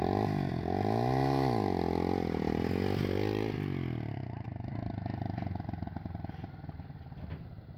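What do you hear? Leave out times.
Small motorcycle engine running as the bike is ridden up and stopped.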